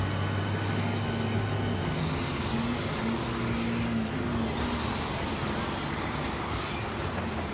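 Road traffic going by: a vehicle engine's low, steady hum stops about one and a half seconds in, over a constant wash of passing-car noise.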